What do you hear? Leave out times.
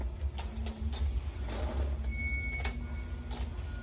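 Steady low machinery hum.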